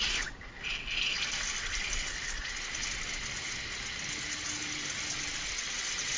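Aerosol brake cleaner hissing from the can into a motorcycle's rear brake line fitting to flush the line. A short burst comes first, then a long steady spray from about a second in.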